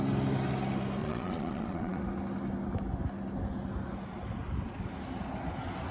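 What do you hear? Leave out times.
Highway traffic passing: tyre and engine noise from cars and trucks on a multi-lane highway.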